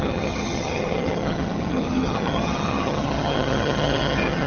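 Twin electric motors and propellers of an E-flite Twin Timber RC plane whining faintly on low approach, the pitch drifting up and down as the throttle changes.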